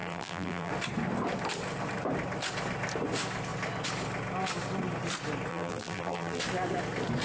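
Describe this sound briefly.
Steady low hum of an idling pickup truck engine under frequent sharp clicks and knocks of a shovel working material in the metal truck bed and dry stalks being handled and cracked, with faint voices.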